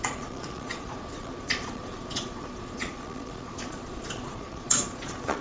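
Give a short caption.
Close-miked eating of boiled corn on the cob.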